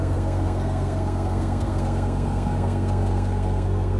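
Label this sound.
wheat thresher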